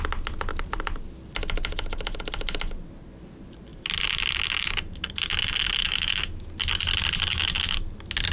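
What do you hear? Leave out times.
Typing in bursts with short pauses on a CMG TKL v2 mechanical keyboard: lubed Gateron Oil King linear switches in an aluminium full plate on an o-ring mount, with CRP Tulip R4 keycaps and TX clip-in stabilizers.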